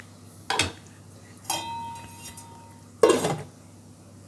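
Metal cookware clinking: a light knock, then a ringing metallic clink that hangs for about a second, then a louder clank as an aluminium lid is set down on the cooking pot.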